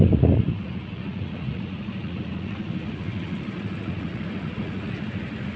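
A steady vehicle drone of engine and road noise, as heard riding along. A loud rumbling burst comes in the first second, before the drone settles.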